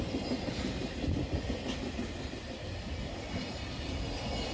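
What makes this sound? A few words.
freight train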